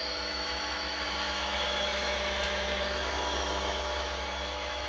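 Mikron A 60/0 hob sharpening machine running under power: a steady electric motor hum with a strong low drone and several steady tones above it.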